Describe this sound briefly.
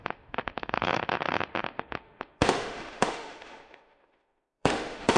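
A fireworks display going off in rapid barrages: dense runs of bangs and crackles that each start abruptly.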